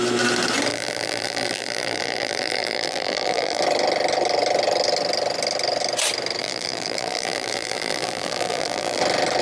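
A steady, fast mechanical rattle that starts suddenly just after the beginning, with a single sharp click about six seconds in.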